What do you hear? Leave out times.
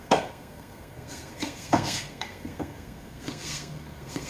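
Kitchen knife cutting a zucchini on a wooden cutting board: a few scattered knocks of the blade against the board.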